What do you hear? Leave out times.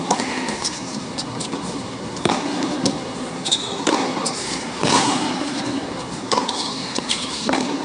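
Tennis rally: a ball struck back and forth by rackets.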